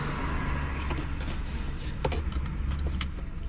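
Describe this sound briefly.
Inside a parked car, with the engine idling as a low steady rumble. A seatbelt is drawn across and latched into its buckle.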